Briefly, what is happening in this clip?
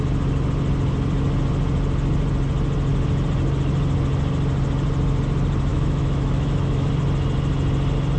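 Helicopter in flight: a steady, loud drone of engine and rotor with a constant low hum.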